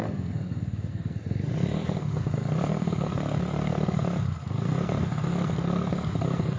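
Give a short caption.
Dirt bike engine running steadily close by, with a few short knocks and clatters along the way.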